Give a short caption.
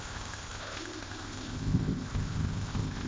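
Vehicle engine idling: a low, uneven rumble at a steady level.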